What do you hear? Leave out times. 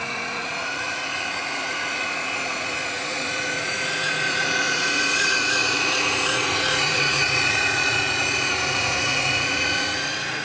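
Radio-controlled model construction machines running with a steady multi-tone whine of small electric motors and gearing.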